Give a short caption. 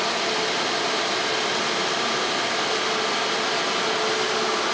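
Turbofan engines of an Airbus A320-family airliner running at low power as it taxis: a steady rush with a high whine held at an even pitch.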